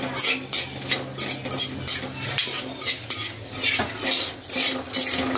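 A metal spatula scrapes and stirs whole spices (bay leaves, cinnamon, cardamom) in hot oil in a black kadai, roughly two strokes a second, with the oil sizzling underneath.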